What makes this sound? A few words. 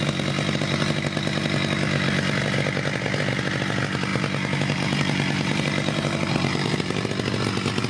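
chainsaw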